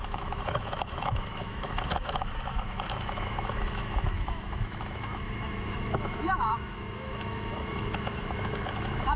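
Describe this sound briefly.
A small engine running steadily at a constant pitch, with water from a fire hose spraying over it.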